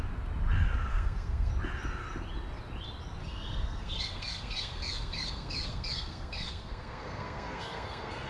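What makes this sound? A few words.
crow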